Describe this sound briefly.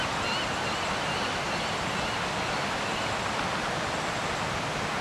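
Steady outdoor wind-and-water ambience on a reservoir shore.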